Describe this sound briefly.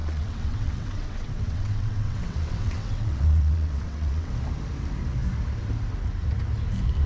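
Low, gusting wind rumble on the camera microphone during an outdoor street walk.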